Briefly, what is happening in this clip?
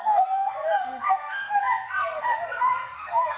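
Many animal calls overlapping, like a flock, each a short call rising and falling in pitch.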